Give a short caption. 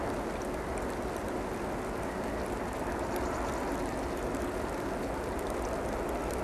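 SM42 diesel-electric shunting locomotive approaching in the distance: a steady engine drone that swells slightly, with scattered light ticks over it.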